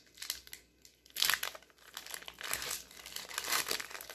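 Foil Pokémon booster-pack wrapper crinkling and crackling in the hands as it is opened and the cards are drawn out, loudest about one and a half seconds in.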